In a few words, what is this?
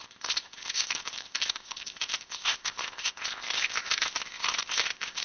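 card pack wrapper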